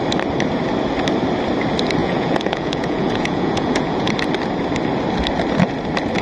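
Steady rain, with drops ticking sharply close by at irregular moments, over the even rush of a muddy rain-fed lahar flood pouring down a volcanic river channel.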